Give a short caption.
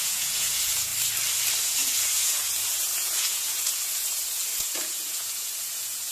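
Ground cauliflower paste sizzling in hot mustard oil in a karai, stirred with a spatula that now and then scrapes and taps the pan.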